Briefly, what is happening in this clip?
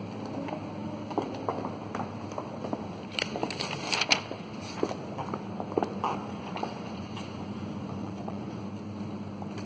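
Scattered light knocks, clicks and rustles from people moving and handling things.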